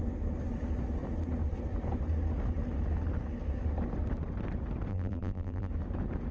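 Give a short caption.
Steady wind rumble and tyre-on-road noise from a bicycle ridden at race speed, heard on a camera mounted on the bike, with a few faint clicks.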